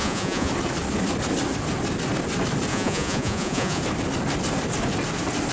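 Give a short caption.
South Australian Railways 620 class 4-6-2 steam locomotive 621 working hard up a 1 in 45 grade, its exhaust beating rapidly and steadily from the stack, with wind rushing on the microphone.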